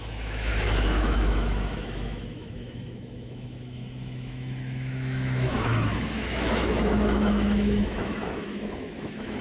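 Road vehicles passing close by, two in turn, each swelling and fading, over a steady engine hum.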